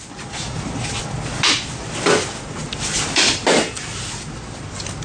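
Eskrima sticks striking during full-contact stick sparring: four sharp knocks, the last two close together, over a low steady room hum.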